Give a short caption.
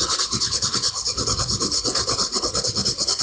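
Graphite pencil scratching on paper: a steady stretch of scratching.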